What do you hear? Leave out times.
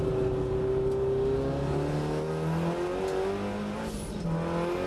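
A Datsun 1600 race car's four-cylinder engine at racing load, heard from inside the cabin. The revs climb and fall several times as the car accelerates down the straights and lifts off for the corners.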